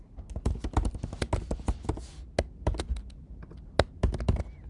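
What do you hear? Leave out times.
Typing on a computer keyboard: quiet key clicks in irregular bursts with short pauses between them.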